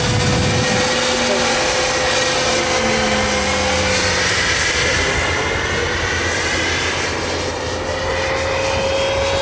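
70 mm electric ducted fan in a converted Zagi flying wing running in flight: a steady whine over a rushing hiss, shifting in pitch and colour as the model flies past.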